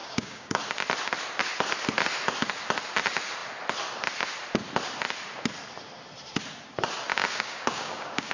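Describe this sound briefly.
Aerial fireworks going off one after another: a dense, unbroken stream of sharp pops and crackling bursts.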